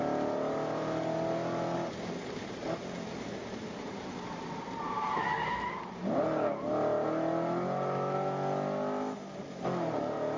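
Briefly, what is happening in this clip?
Holden Commodore SSV's V8 engine heard from inside the cabin under hard track driving. It pulls up in pitch again and again, with short drops as it lifts or shifts.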